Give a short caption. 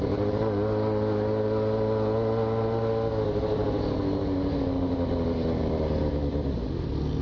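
Yamaha XJ6 inline-four motorcycle engine with an open aftermarket exhaust, running under the rider at low speed.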